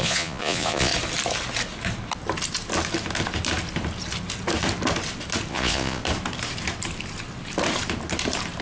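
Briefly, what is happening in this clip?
A metal spoon taps and scrapes in a plastic basin with a few separate clicks.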